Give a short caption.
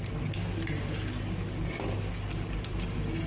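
Batter-coated susiyam dumplings deep-frying in hot oil in an aluminium kadai: a steady sizzle, with scattered clicks and scrapes of a perforated metal ladle turning them against the pan.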